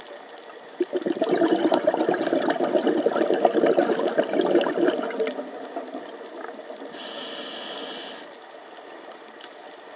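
Scuba diver breathing through a regulator underwater: a long burst of exhaled bubbles crackling and gurgling starting about a second in, then a short hissing inhale through the demand valve near the end.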